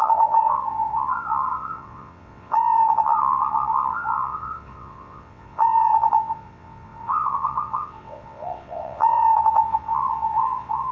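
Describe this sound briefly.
Zebra dove (perkutut) cooing.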